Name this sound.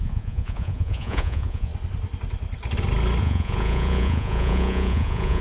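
scooter engine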